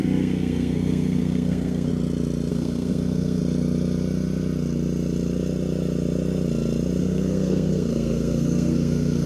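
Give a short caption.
Boxer 320 mini skid steer's engine running steadily close by.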